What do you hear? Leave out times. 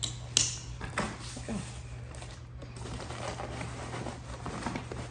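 Folded Keenz 7S+ stroller wagon being handled: its fabric bed rustling and its metal frame clicking.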